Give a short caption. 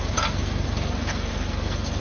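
A vehicle engine idling steadily, with a few sharp metallic clinks from a tow hitch and strap being handled, and faint voices.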